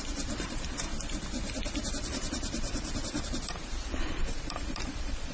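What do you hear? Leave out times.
Wax crayon scribbling rapidly back and forth on paper, a steady scratchy rubbing.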